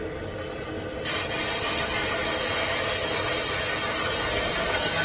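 Steady hissing, rushing noise from a running Weil-McLain EG75 gas-fired steam boiler. It grows stronger and brighter about a second in and eases back near the end.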